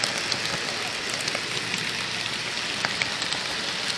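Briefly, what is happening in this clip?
Model train running along the layout, heard from the camera it carries.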